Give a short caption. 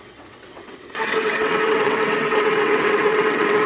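Wooden bandsaw slowed way down with a steel-cutting blade, running with a steady tone while its teeth rasp super slowly through an aluminium bar.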